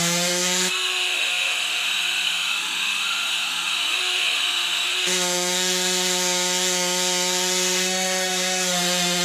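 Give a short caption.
Stihl MS460 two-stroke chainsaw running at full throttle with a 36-inch bar and ripping chain, cutting lengthwise through a red oak log in an Alaskan chainsaw mill. The engine holds a steady high pitch under load, sagging briefly now and then as the chain bites.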